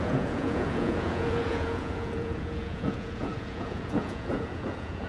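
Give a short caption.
Amtrak Superliner bilevel passenger cars rolling past at close range: a steady rumble with wheels clacking over rail joints.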